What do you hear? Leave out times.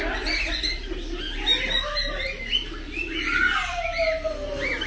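Many caged parrots chirping and squawking together: a continuous stream of short, quick chirps, with a few longer sliding calls mixed in.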